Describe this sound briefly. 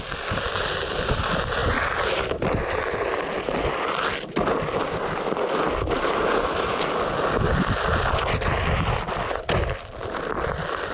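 Onewheel Pint electric board being ridden over a rough trail: the hub motor's whine rises and falls with speed over the continuous rolling crunch and rumble of the single tyre on the ground, with scattered sharp knocks from bumps.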